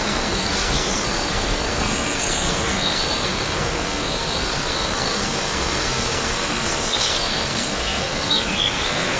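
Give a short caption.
Countryside ambience: a steady hiss of background noise with small birds singing, many short high chirps scattered throughout.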